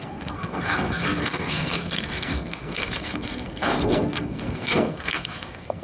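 A striped plastic overlay sheet and the paper pages of a scanimation picture book being slid and handled: scattered short rustles and crinkles with light taps, the loudest about one and a half seconds in.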